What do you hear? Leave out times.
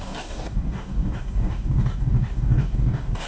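Opel Zafira engine cold-starting at −11 °C.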